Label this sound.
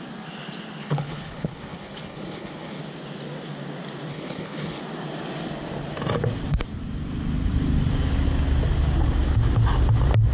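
wind noise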